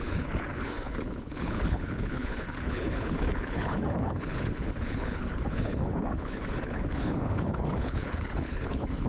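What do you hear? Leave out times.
Wind rushing over the microphone as a Giant Reign E electric mountain bike is ridden along a dirt trail, with tyre noise and frequent small knocks from the bike over rough ground.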